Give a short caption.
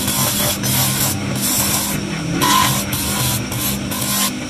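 Spinning abrasive grinding wheel with a steady hum.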